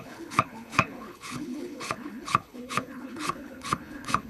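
Cleaver chopping on a wooden chopping block: about ten sharp knocks, a little over two a second, as the blade slices through food and strikes the board.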